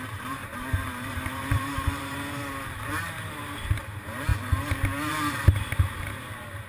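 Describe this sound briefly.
Yamaha YZ125's 125 cc single-cylinder two-stroke engine being ridden hard, its revs rising and falling again and again. Frequent short low thumps run through it.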